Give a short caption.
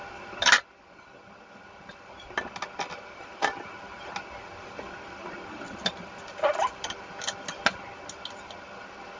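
Scattered light clicks and knocks of food preparation: a knife, fruit and a plastic punnet being handled against a ceramic plate on a kitchen counter.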